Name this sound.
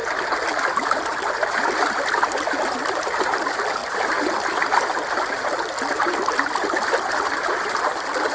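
stream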